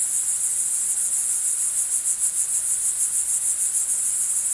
Lądek-Zdrój, Pologne - Grasshoppers
A lot of crazy grasshoppers in a extensive grazing.
Poland, 17 August 2016, ~21:00